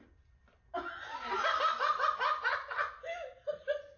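A person laughing hard in a run of quick, rhythmic ha-ha bursts, about five a second, starting about a second in and trailing off near the end.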